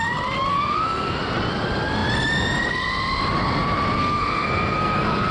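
Electric dirt bike motor whining under hard acceleration on a 72-volt battery, its pitch rising steadily with speed and levelling off near the end, over wind rushing on the microphone. The rider doesn't like the way the motor sounds at higher RPMs.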